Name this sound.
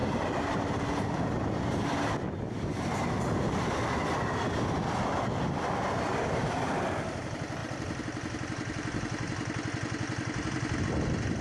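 train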